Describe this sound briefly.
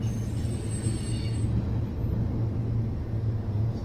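Double-stack container freight train rolling past: a steady low rumble of the wheels on the rails.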